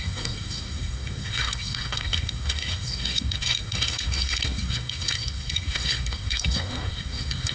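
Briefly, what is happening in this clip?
Cat crunching dry kibble, a long run of small irregular crunches and clicks over a low steady rumble.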